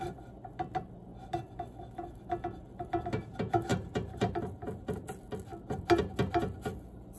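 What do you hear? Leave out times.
A slotted plastic spatula working a small pancake in a frying pan.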